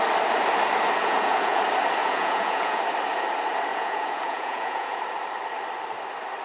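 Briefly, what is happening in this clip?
A locomotive-hauled passenger train passing at speed.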